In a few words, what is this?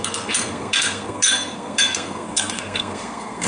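whisk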